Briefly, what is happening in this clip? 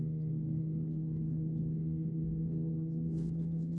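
Steady drone of an Airbus A320neo's engines at taxi power, heard inside the cabin: a low hum with a couple of steady tones over a rumble.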